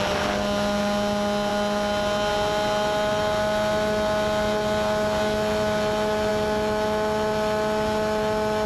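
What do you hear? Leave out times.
A model aeroplane's motor and propeller running hard through its take-off run and climb, heard from a camera mounted on the plane.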